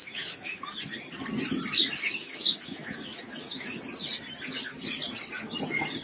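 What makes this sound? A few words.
songbird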